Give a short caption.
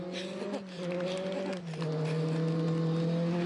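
Rally car engine held at high, fairly steady revs.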